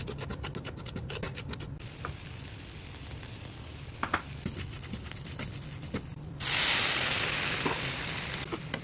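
Wooden spatula stirring and scraping semolina and vegetables in a frying pan, with scattered clicks against the pan. About six and a half seconds in, water hits the hot pan with a sudden loud sizzle that fades over a couple of seconds.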